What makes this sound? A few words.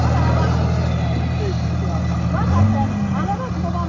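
tractor engine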